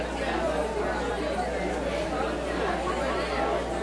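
Many people talking at once in pairs and small groups: a steady babble of overlapping conversations, with no single voice standing out, over a constant low hum.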